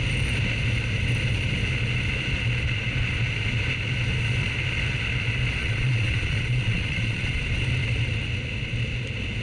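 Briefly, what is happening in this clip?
BMW R1200GS motorcycle's boxer-twin engine running at a steady cruise, mixed with wind and road noise on a bike-mounted camera.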